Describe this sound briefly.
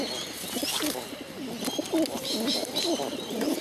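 Several rock pigeons cooing at close range, their throaty, warbling coos overlapping one another without a break.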